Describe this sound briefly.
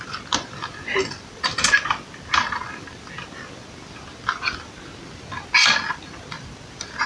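Handheld reacher-grabber tool being squeezed and waved: its trigger and jaws snap shut in scattered short plastic-and-metal clicks and rattles, about a dozen, a few of them sharper.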